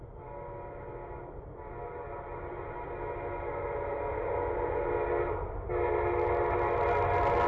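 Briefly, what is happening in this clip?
Amtrak passenger train's locomotive horn sounding a series of blasts for the grade crossing as it approaches, growing steadily louder.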